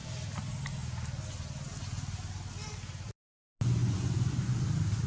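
A motor engine running steadily, a low rumble. It cuts out for a moment about three and a half seconds in, then returns louder.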